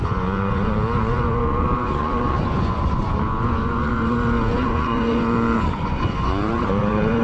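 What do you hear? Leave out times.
Yamaha PW50's small 49 cc two-stroke engine revving up and down with the throttle as the bike races over a motocross track, its pitch climbing and falling again and again over a steady rushing noise.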